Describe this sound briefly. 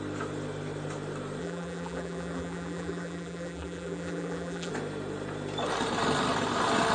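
Industrial four-thread overlock (serger) machine: a steady motor hum.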